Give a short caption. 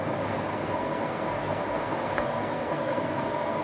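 Steady mechanical hum with a hiss, unchanging throughout.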